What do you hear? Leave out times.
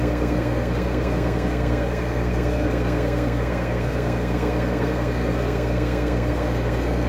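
Top-loading washing machine with a central agitator spinning its drum at speed in the spin cycle: a steady motor and drum hum that does not change.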